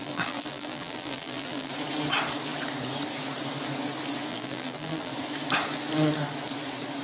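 A colony of wild honeybees buzzing steadily around their exposed comb, with a few brief rustles scattered through.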